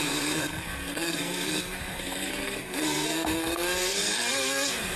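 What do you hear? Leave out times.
Yamaha Banshee 350's twin-cylinder two-stroke engine revving up and down as the quad is ridden along a gravel trail, under steady wind and tyre noise.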